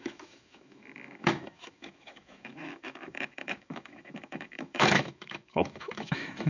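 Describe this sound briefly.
Plastic clicks, scrapes and knocks as the grille cover over the filter of an Electrolux SuperCyclone vacuum cleaner is unlatched and lifted off.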